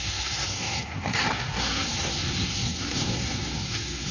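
Aerosol tire-shine spray hissing from the can onto a tire's sidewall, breaking off briefly about a second in and then resuming.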